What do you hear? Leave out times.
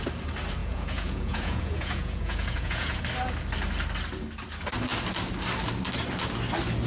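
Supermarket ambience: a low steady hum with scattered clicks and rattles from handling and a shopping cart, and faint voices in the background.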